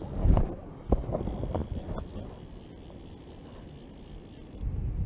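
A fly reel's click drag buzzing steadily as a hooked salmon pulls line off against the bent rod, cutting off about four and a half seconds in. Handling thumps come first, and wind rumbles on the microphone near the end.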